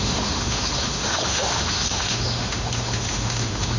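Soft, steady trickling and lapping of pool water as a golden retriever paddles to the pool's edge and begins to climb out.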